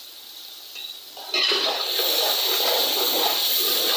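A long metal spoon clinks against an aluminium pot and then stirs and scrapes yogurt into frying masala, starting about one and a half seconds in after a quiet start, with the oil sizzling under the scraping.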